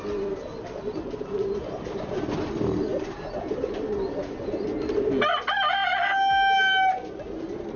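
Caged domestic pigeons cooing steadily. About five seconds in, a loud crowing call breaks in, wavering at first and then held on one pitch for about a second before it cuts off; it is the loudest sound here.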